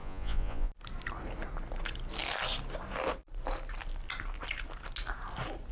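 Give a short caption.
Close-miked eating sounds: a person biting and chewing chicken biryani eaten by hand, with crunching bites and chewing. It comes in short cuts separated by brief drop-outs.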